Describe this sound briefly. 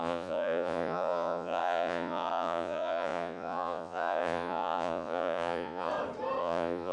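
A crowd of men chanting a Muharram lament together, with a steady beat of hand slaps from matam, ritual chest-beating, running through the chant.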